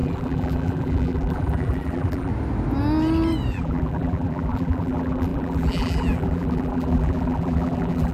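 Hungry young street cats meowing for food. There are a few separate meows: the loudest is about three seconds in, and a fainter, higher one comes around six seconds. Under them runs a steady low background rumble.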